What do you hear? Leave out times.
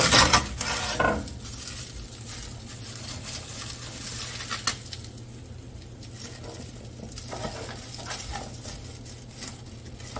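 A kitchen knife cutting through a stack of crisp roasted laver sheets on a wooden cutting board: dry crackling in irregular spells.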